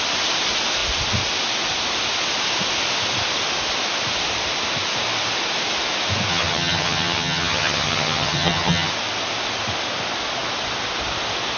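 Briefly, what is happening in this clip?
A steady, even rushing hiss with no pitch or rhythm.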